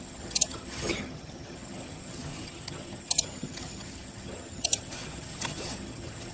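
Four quiet mouse clicks spread out with pauses between them. Each is a quick double tick, the press and release of the button.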